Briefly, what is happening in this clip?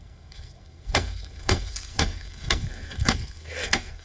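Lovaglio and Molletta RS7 chopping knife striking dead, dry oak.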